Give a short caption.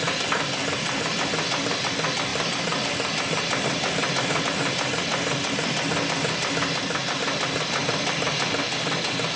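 Hightex 7373BP automatic spiral sewing machine running steadily, its needle stitching a spiral through a thick stack of cloth discs to make a buffing wheel: a fast, even mechanical chatter over a steady hiss.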